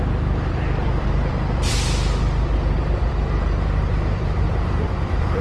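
Street traffic: a vehicle engine running with a steady low rumble, and one short, sharp hiss of air about two seconds in.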